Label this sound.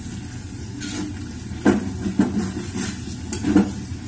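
cooking pan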